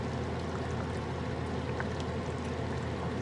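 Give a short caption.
Pot of sinigang broth with vegetables simmering while being stirred with a wooden spoon: a steady liquid bubbling and swishing.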